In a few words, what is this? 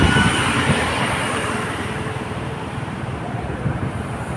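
siren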